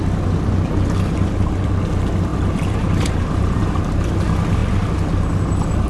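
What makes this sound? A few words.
ferry engine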